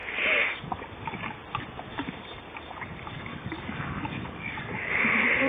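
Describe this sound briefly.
Short clicks and crunches of a pony biting and chewing a frozen apple-and-carrot ice lolly.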